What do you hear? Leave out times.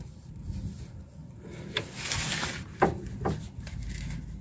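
Irregular light metal knocks and clicks, with some rubbing, as a new anti-roll bar link is handled and fitted into its mounts on a Peugeot 308's front suspension.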